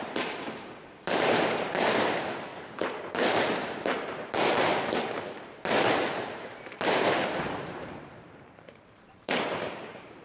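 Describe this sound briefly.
Consumer fireworks battery firing shot after shot.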